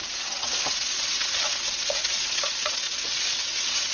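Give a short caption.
Rice and garlic sizzling in hot oil in a wok, with a metal spatula scraping and tapping against the pan in short strokes as the rice is stirred and its clumps broken up.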